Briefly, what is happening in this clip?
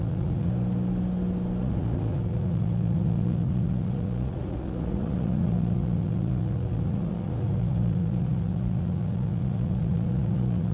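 Cessna 310's twin piston engines and propellers droning steadily in the cabin on final approach. The drone swells and fades in a slow regular beat, as the two engines turn at slightly different speeds.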